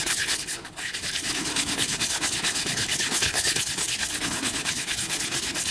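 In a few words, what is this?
sandpaper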